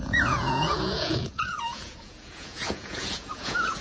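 Poodle whining: a string of high, sliding whimpers, the longest falling in pitch over about a second, with a few short squeaks near the end. The whining is the dog protesting its owner leaving.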